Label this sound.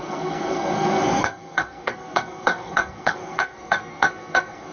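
hammer on anvil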